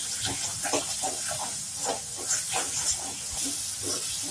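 A flat spatula scraping and stirring thick tomato-spice masala as it fries in oil in a non-stick kadhai, in quick repeated strokes over a faint sizzle. The masala is being stirred without pause while it fries, so it does not catch on the bottom of the pan.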